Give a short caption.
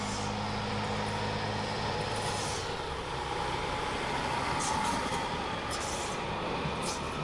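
Stadler Regio-Shuttle diesel railcar approaching and passing close by.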